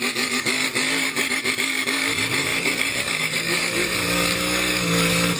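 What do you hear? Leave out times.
Two lifted mud trucks' engines pulling at full throttle against each other in a truck pull.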